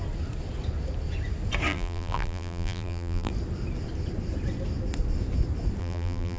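Wood fire burning, with irregular sharp crackles and pops from the logs over a low steady rumble.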